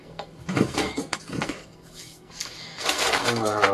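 Plastic grocery bags rustling with light clicks as ingredients are handled on a kitchen counter, then a man's drawn-out voice, the loudest sound, for the last second.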